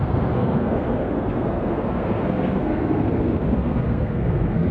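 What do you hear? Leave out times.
Twin General Electric F110 turbofan engines of an F-14B Tomcat fighter in flight: a loud, steady jet rumble.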